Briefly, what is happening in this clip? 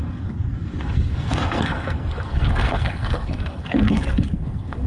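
Water splashing and sloshing against the side of a plastic fishing kayak.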